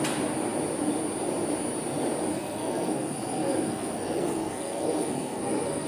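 Granite-stone melangeurs (chocolate and nut-paste grinders) running, giving a steady grinding rumble with a thin, steady high whine above it.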